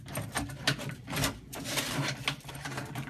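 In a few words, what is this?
duct crimper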